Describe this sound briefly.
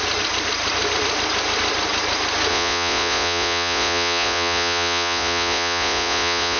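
The 1992 Toyota MR2's 2.0 L turbocharged four-cylinder engine idling steadily. The car was brought in for rough idle and a misfire.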